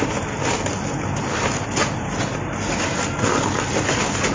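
Honeycomb kraft-paper packing wrap rustling and crinkling as hands pull it out of a cardboard box, with a few sharper crackles.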